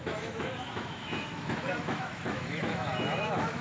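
Indistinct voices of people talking in the background, over a steady low hum.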